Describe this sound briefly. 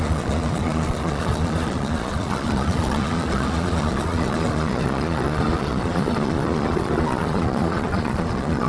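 Ride-on miniature railway train rolling along the track, heard from aboard a riding car.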